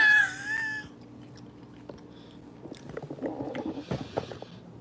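A short, high voice exclamation with falling pitch, then, from about three seconds in, crackly crunching and chewing as a crispy air-fried battered catfish fillet is bitten into and eaten.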